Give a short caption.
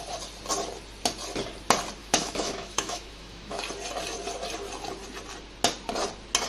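A metal spatula scraping and clinking irregularly against an aluminium kadai as it stirs a thick ground tomato and onion paste, over a light sizzle of frying oil.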